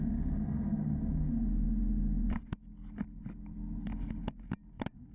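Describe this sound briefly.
Sea-Doo GTR 215 jet ski's supercharged three-cylinder engine and jet pump.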